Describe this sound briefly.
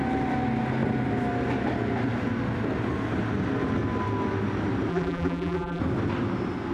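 Running sound inside a JR Kyushu 103-series motor car: the MT55 traction motors' whine and gear hum slide slowly down in pitch and grow gradually quieter as the train slows, over a steady rumble of wheels on rail.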